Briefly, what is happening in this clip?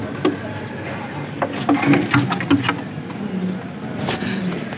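White domestic pigeons cooing, low repeated coos with scattered clicks.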